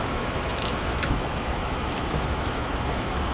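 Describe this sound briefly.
Scattered clicks and knocks of a golf bag being handled and its two halves fitted together, over a steady low outdoor rumble.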